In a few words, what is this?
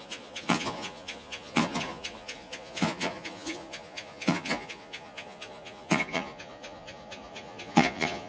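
power hammer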